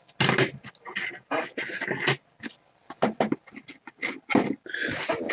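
Soft clicks and rustling from gloved hands handling a trading card, with one sharper tap about three-quarters of the way through and a brief hiss near the end.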